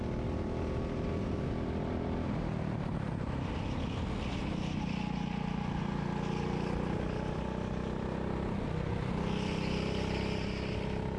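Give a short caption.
Racing go-kart engine running hard, its pitch rising and falling with the throttle.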